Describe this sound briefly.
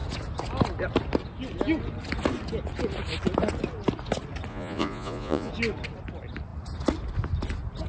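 Tennis rackets striking the ball and the ball bouncing on a hard court.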